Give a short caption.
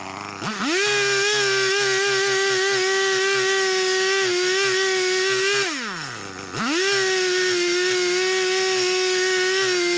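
Two-stroke chainsaw switching between idle and full throttle.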